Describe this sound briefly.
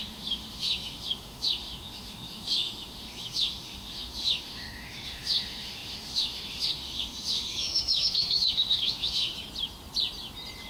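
Birds chirping without pause.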